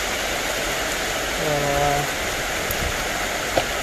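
Steady hiss throughout, with a man's short hummed "mm" on one held pitch about two seconds in and a single light click near the end.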